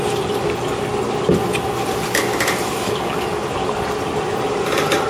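Water running and trickling in a turtle aquarium over a steady hum, with one sharp click about a second in.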